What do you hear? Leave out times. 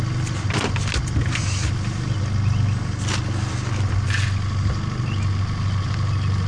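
Boat outboard motor running steadily at trolling speed, a low even drone, with a few sharp knocks and clatters from handling a landed fish on the deck.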